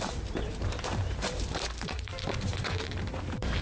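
Footsteps crunching on a gravel path, irregular steps over a low rumble, breaking off suddenly near the end.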